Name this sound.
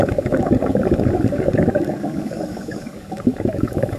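underwater bubbles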